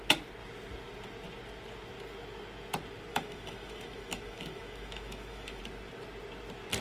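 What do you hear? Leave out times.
Scattered small clicks and taps of hands and a screwdriver working on a Prusa i3 MK3S 3D printer's plastic parts and cables.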